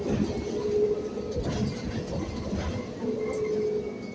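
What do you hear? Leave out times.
Electric traction motor whine of a Proterra Catalyst E2 battery-electric bus, heard from inside the cabin.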